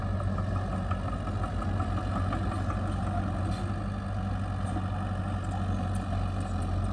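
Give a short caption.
Heavy diesel engines of construction machinery, a bulldozer and dump trucks, running steadily.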